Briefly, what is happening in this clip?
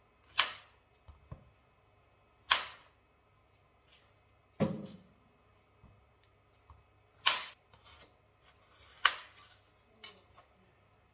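Kitchen handling sounds: about a dozen irregular knocks and clinks of utensils and dishes being picked up and set down on a counter.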